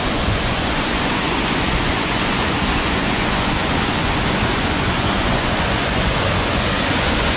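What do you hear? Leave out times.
Wachirathan Waterfall: the steady rush of a tall waterfall pouring onto rocks.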